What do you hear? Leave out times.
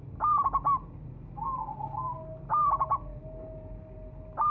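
Zebra dove (perkutut) cooing.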